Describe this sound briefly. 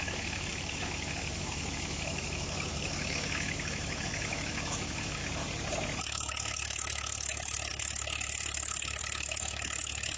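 Tractor-driven grain thresher running: a steady low engine drone under a dense rushing hiss of straw and chaff being threshed and blown out.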